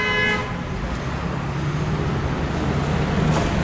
Lexington Ave, New York, NY, USA - Workers shovel snow off the sidewalk
Workers shovel snow off the sidewalk at Lexington Avenue.
United States